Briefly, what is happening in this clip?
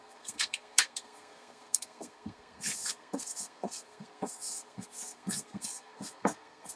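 A marker writing on a cardboard box: brief scratchy strokes mixed with scattered light taps and a few dull knocks as the box is handled.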